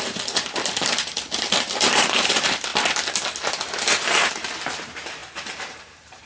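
Rustling and crinkling of material being handled, dense and irregular at first, then dying away near the end.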